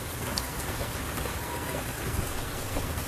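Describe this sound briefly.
Steady rain falling on surfaces.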